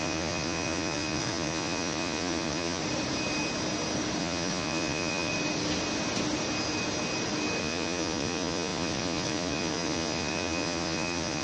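Steady loud machinery din of a running bottling line: conveyors and filling machines running, with a constant low hum and a thin high whine over the noise.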